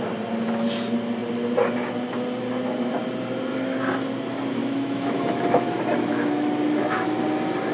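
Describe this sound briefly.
JR Kyushu 415 series 1500-subseries electric train heard from aboard a motor car: the traction motors and gears whine in several tones that rise steadily in pitch as the train gathers speed, over running rumble and scattered clicks from the wheels crossing rail joints.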